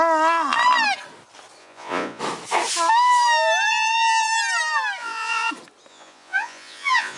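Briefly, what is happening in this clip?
Rhinoceros calling: a few high-pitched calls that rise and fall.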